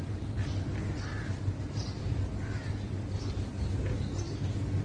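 Short bird calls repeating about once a second, over a steady low hum.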